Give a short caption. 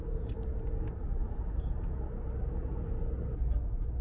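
Car driving at highway speed, heard from inside the cabin.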